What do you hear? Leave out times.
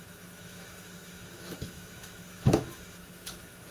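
Raw chicken drumsticks being dropped one at a time into a plastic bowl of wet flour batter: a handful of soft thuds and squishes.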